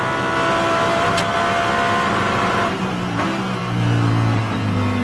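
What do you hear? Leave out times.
Lamborghini Huracán GT3 EVO race car's V10 engine, heard from inside the cockpit at racing speed.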